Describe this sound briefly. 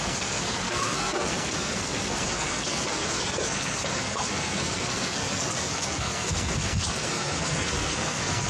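Steady hiss of rain falling.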